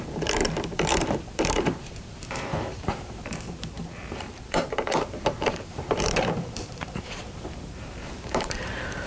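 Ratchet with a 3/8-inch socket tightening the door hinge bolts: faint, irregular bursts of pawl clicking, with a few sharper single clicks in between.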